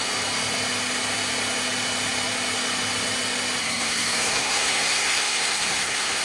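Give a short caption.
Einhell TC-BS 8038 800-watt belt sander running continuously while a 3 mm steel blank is held against the abrasive belt to grind an edge.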